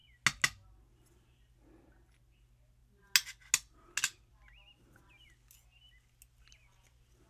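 Sharp little metal clicks and clinks: two about half a second in, then three more around three and a half seconds in. They come from steel tweezers, small lock pins and the bronze lock cylinder knocking against a machined aluminium pin tray as the lock is taken apart.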